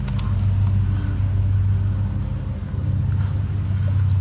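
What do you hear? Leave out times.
A steady low mechanical hum of several held tones, like a motor running.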